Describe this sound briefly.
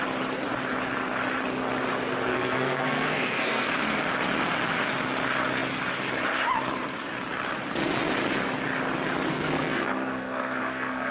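Single-engine propeller plane's engine running steadily.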